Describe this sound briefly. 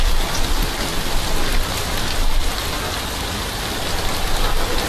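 Steak, peppers and onions sizzling and crackling on a hot Blackstone flat-top griddle.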